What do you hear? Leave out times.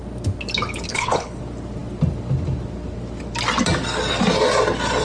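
Soy sauce trickling and splashing from a metal measuring spoon into a pot of dashi, in a few short spells.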